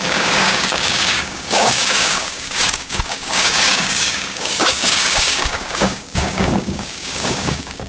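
Hands squeezing and kneading a soap-soaked blue sponge in a basin of sudsy water: wet squelching, sloshing and crackling foam in irregular surges about once a second.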